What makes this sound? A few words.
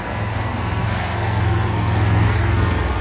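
airport noise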